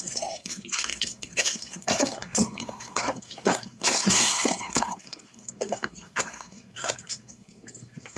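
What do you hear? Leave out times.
Macaque eating: irregular crunching and crackling as it bites and chews food.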